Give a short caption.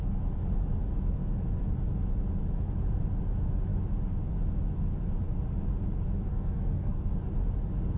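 Semi truck driving on the highway.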